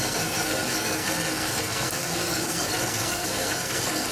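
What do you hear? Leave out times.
Famag Grilletta spiral dough mixer, driven by an inverter motor, switches on and runs steadily, its spiral hook turning a small batch of dough in the steel bowl.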